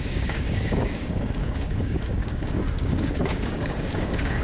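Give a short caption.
Wind rushing over the microphone during a fast mountain-bike ride, with a constant dense rattle and clicking from the bike over rough trail.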